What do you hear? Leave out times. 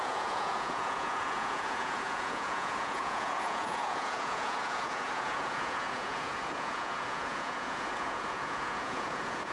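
Steady road and tyre noise heard from inside a car's cabin while it cruises at freeway speed.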